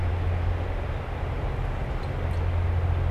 Columbia Gorge train and wind noise
a windy day in the gorge makes the passing trains blend in
Skamania, Washington, United States of America